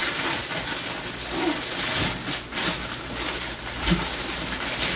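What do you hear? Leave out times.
Packaging rustling and crinkling as it is handled, with scattered small crackles and a few soft low bumps.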